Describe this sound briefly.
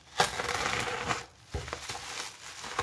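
Plastic mailer and wrapping being torn and crinkled while unpacking a Stanley socket set, with knocks from handling its metal case.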